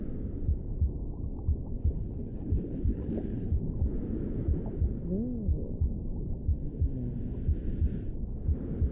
I wanted to create a better sounding womb environment, and so I created this sound in audacity by combining a recording of my breathing along with a heart beat at 60 bpm, underwater sounds to simulate the womb environment and to top it off there's the muffled sound of a female voice reading a story to her unborn child.
asmr, noise, womb, white, ambiance